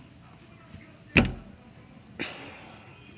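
Handling noise on a phone: a sharp thump about a second in, then a short rustle and a couple of small knocks, as a child's fingers bump and rub against the phone.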